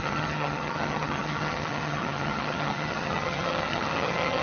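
Joysway X-Blaze RC speedboat's brushless electric motor whining at a distance as the boat runs across the water, its pitch rising slightly twice in the second half, over a steady hiss.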